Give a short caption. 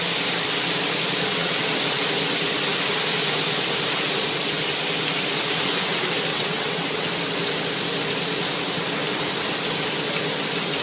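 Water jetting from a pneumatically operated CIP spray nozzle and splashing across the inside of a tank, a steady rushing hiss with a low steady hum underneath.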